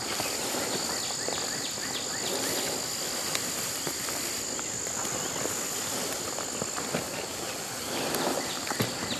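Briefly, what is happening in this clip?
Insects buzzing steadily at two high pitches.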